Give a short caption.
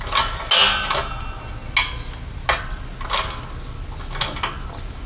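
Steel parts of an AK barrel assembly under a shop press's load giving about nine sharp, irregularly spaced metallic clicks and pings as the barrel is forced out.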